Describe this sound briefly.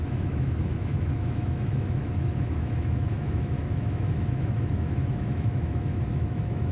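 Airliner cabin noise in flight: a steady deep rumble of engines and airflow, with a faint thin hum that comes and goes.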